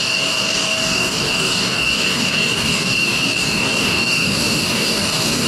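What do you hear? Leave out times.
Aircraft engine running loudly with a steady high-pitched whine over a rushing noise.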